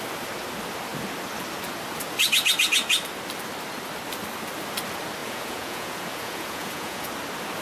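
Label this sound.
jay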